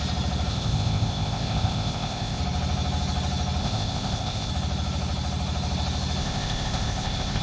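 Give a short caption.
Large vertical band saw running steadily as a red mahogany plank is fed through its blade.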